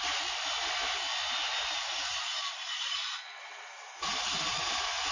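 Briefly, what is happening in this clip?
Circular saw cutting shallow kerfs into a softwood timber beam inside a mortise layout.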